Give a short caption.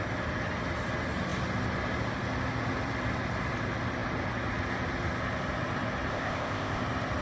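Crawler bulldozers working dirt: a steady diesel engine drone with a faint high whine above it.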